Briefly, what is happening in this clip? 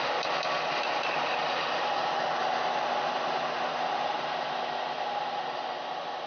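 Small drum coffee roaster's cooling fan blowing steadily through the cooling tray of freshly dropped beans.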